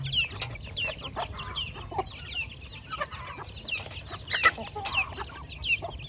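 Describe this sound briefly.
A flock of hens and young chickens calling while feeding: a constant stream of short, high, falling peeps with clucks among them. Scattered sharp taps come through the calling.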